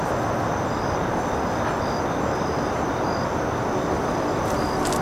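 Crickets chirping in a soft, steady night ambience: a thin continuous high trill with short, evenly repeating chirps over a low hiss.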